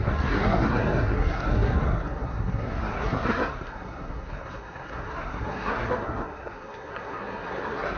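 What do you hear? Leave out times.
Strong, gusty wind buffeting the microphone, with waves washing on the shore of the reservoir.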